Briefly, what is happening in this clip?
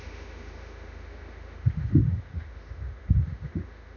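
Steady low rumble.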